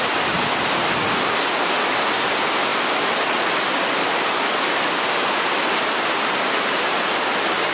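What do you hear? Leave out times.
Waterfall: water plunging over a rock ledge into a pool, making a loud, steady rushing hiss.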